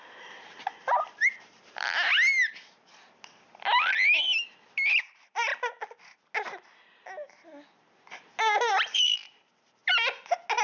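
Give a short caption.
Baby laughing while being tickled, in short high-pitched bursts of laughter with pauses between them.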